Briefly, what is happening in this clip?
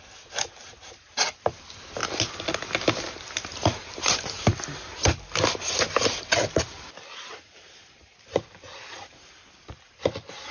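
Cleaver cutting raw grass carp fillet on a wooden cutting board: irregular sharp knocks of the blade striking the board, mixed with scraping, in three spells with short pauses between.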